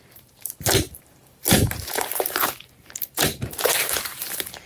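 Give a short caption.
Thick glossy slime being squished, pressed and kneaded by hand, giving irregular sharp wet pops and crackles.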